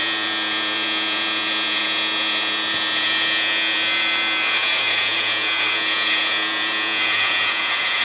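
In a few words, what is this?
electric motor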